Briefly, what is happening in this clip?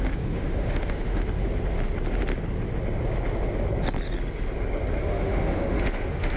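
Wheels rolling fast over rough asphalt with a steady rumble, wind buffeting the microphone, and frequent sharp clacks over cracks and bumps.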